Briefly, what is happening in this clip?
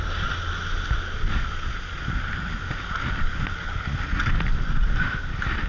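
Skis sliding and scraping over packed snow, with wind rumbling on the microphone, and a few short clicks.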